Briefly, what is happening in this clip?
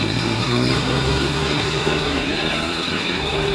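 Onboard sound of a pit bike's small single-cylinder engine being ridden hard. The revs climb in steps through the gears and fall away for the corners, over and over.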